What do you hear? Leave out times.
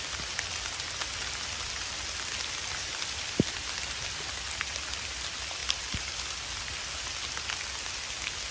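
Steady rain falling on the forest floor, with single drops now and then tapping loudly.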